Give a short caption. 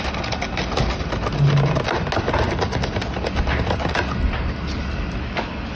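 Rosy-faced lovebird chewing and tearing at a paper gift bag with its beak: irregular small clicks and crinkles of paper being bitten and shredded.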